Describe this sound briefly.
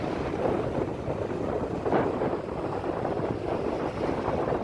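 Surf breaking and washing over a sandy beach, with wind on the microphone.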